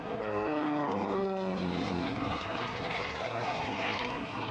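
SIAI-Marchetti SF.260's six-cylinder piston engine and propeller at high power as it dives out of a loop and passes close by, its pitch dropping steeply about a second in. After the pass a rushing drone.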